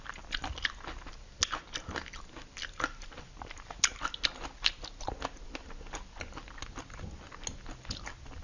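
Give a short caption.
Close-miked biting and chewing of frozen blue chocolate-coated treats on sticks: many sharp crunches of the hard frozen shell with chewing between.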